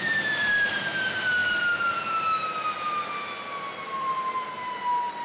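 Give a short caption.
Rolls-Royce Derwent jet engine running at idle, a steady high whine over a rumble.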